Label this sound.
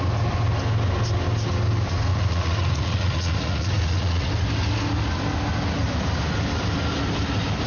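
freight train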